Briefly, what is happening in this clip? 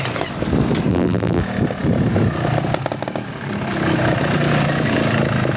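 Trials motorcycle engine revved in short bursts, its pitch rising and falling repeatedly, as the bike picks its way over dirt mounds, with scattered sharp clicks between the revs.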